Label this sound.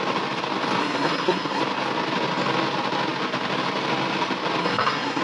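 gas stove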